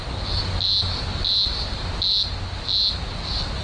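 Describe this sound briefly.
Chorus of green grocer cicadas (Cyclochila australasiae) singing.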